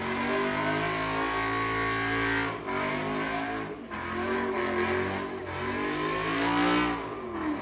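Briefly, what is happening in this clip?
Old pickup truck's engine revving hard during a burnout, the revs climbing and falling back again and again, with the rear tires spinning and screeching on the pavement.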